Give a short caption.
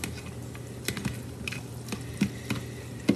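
A fork stirring instant noodles in a bowl: irregular light clicks and taps of the fork against the bowl.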